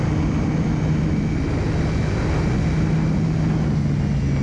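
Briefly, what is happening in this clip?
Electric motor and propeller of a foamboard RC Spitfire, heard from the plane's own cockpit.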